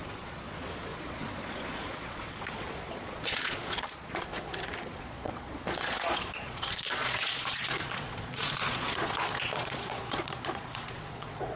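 Footsteps crunching on rubble and broken plaster strewn over a concrete floor, in irregular bursts starting about three seconds in, after a quiet stretch with a faint steady background.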